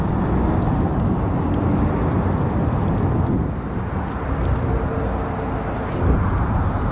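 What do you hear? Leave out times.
Steady road traffic noise from a nearby highway, cars passing with a continuous low rumble, mixed with wind on the microphone.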